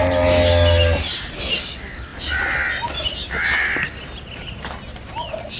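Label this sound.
cow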